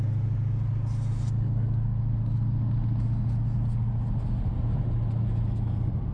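Dodge Challenger Scat Pack's 392 Hemi V8 running at a steady cruise, a constant low drone with no revving.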